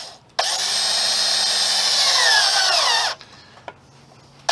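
Power drill with a step bit boring a hole about 3/4 inch wide in the van's sheet-metal body. A brief blip of the trigger comes first, then a run of nearly three seconds whose pitch falls as it winds down. The drill starts again near the end.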